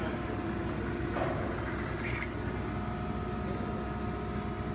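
Abrasive flow machine running with a steady hum and several constant tones as it forces abrasive putty through a stainless exhaust header. A brief hiss comes about one and a half seconds in.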